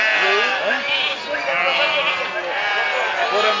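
A flock of sheep bleating, with many calls overlapping one another throughout.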